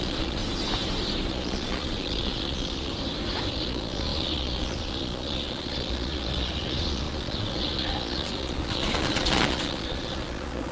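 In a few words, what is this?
wind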